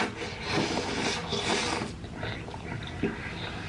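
Close-up wet chewing and mouth clicks of a man eating naan dipped in masala paneer curry. The chewing is densest in the first two seconds, then thins out.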